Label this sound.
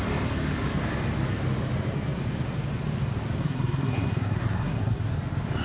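vehicle engine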